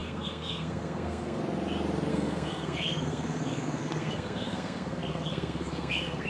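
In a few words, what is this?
bird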